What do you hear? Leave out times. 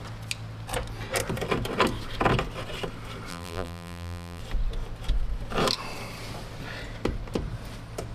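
Scattered clicks, knocks and rubbing as gloved hands work a transmission/oil cooler line's quick-connect fitting onto the lower port of an aftermarket radiator.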